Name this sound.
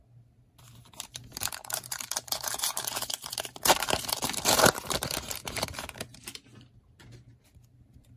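foil wrapper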